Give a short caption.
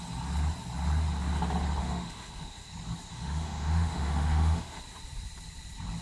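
A four-wheel drive's engine working at low speed as it crawls over creek-bed boulders.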